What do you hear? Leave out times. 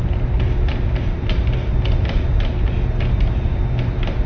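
Small plastic clicks and ticks from a car's exterior door handle mechanism as it is worked by hand.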